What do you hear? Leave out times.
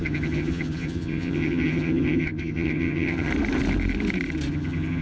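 Rally-prepared Renault Clio's engine heard from inside the cockpit, running loud and hard on the stage.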